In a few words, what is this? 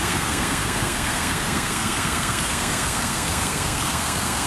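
floodwater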